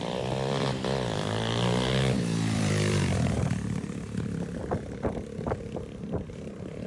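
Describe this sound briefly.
A mini dirt bike's small engine running.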